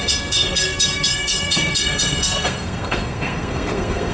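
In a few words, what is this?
crossing bell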